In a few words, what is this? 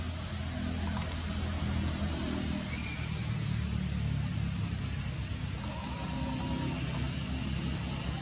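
engine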